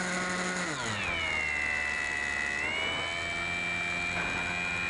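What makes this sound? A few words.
model airplane motor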